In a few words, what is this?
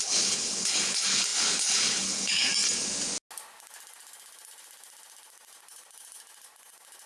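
hammer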